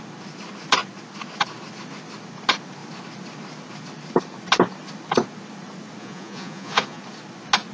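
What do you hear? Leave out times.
Irregular light taps and knocks of a paintbrush stroking paint onto a stretched canvas on an easel, over a faint steady room hum.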